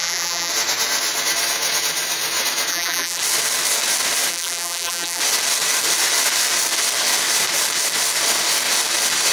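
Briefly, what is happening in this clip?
MIG welding arc from a Daesung MIG-120 SE welder laying a bead on steel plate.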